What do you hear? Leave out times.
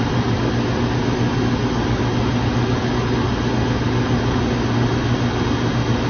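Steady low hum and hiss of running fan machinery, unchanging throughout, with a few faint steady tones above the main hum.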